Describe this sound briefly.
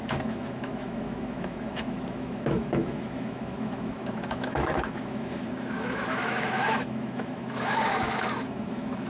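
Scattered clicks and taps of hard plastic as pins are pushed into 3D-printed plastic track links with needle-nose pliers.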